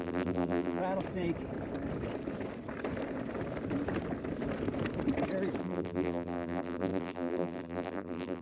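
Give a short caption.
Mountain bike rolling down a narrow dirt singletrack.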